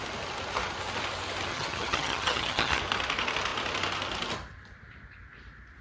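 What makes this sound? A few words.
toy train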